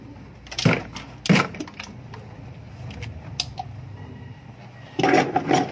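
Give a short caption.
Ratchet wrench and metal hand tools clicking and clinking against the engine's fittings in short, irregular bursts as bolts are undone to remove the fuel injectors.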